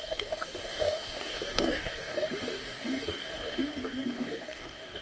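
Muffled underwater gurgling and bubbling, heard with the microphone submerged, with irregular wavering sounds and a few small clicks.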